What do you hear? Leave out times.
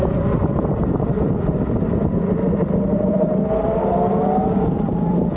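Steady rush of wind and road noise from riding an electric unicycle.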